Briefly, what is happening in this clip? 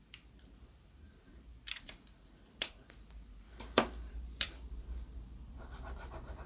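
Fine-tip fineliner drawing pen scratching lightly across heavyweight cartridge paper as a small test squiggle is drawn.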